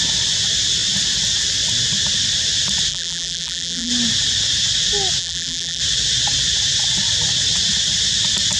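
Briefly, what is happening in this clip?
Steady high-pitched insect chorus shrilling without a break.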